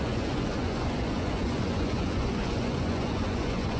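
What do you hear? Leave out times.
Loud, steady rushing of water at a waterfall.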